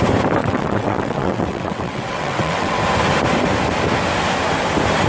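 Storm wind gusting and buffeting the microphone over rough, breaking sea around a ship's stern. The gusts ease a little about a second in, then build again.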